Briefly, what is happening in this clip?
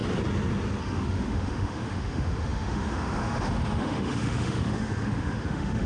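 Road traffic going by.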